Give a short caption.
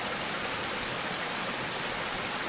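Steady rush of a small plunge waterfall dropping about 18 feet off a rock ledge and splashing into a pool, without letup.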